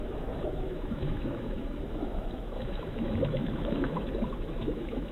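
Small waves lapping and washing over a pebbly shoreline, faint, with a light irregular trickle and a few soft clicks of stones.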